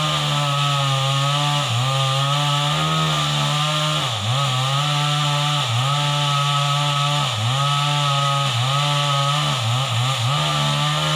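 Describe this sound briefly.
Two-stroke chainsaw running at high speed under load.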